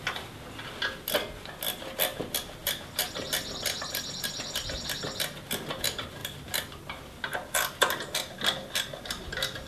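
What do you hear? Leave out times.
A wrench ratcheting as the engine's mounting bolts are tightened.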